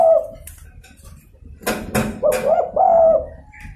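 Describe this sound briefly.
Spotted dove (tekukur) giving its aggressive fighting coo in repeated phrases, with sharper noisy notes between the coos. It is the kind of call used as a lure to bring wild spotted doves down to a trap.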